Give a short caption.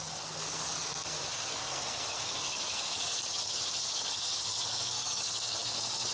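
A steady chorus of summer insects buzzing and trilling high and continuously, with tall grass and brush rustling under footsteps and a faint low drone of distant traffic underneath.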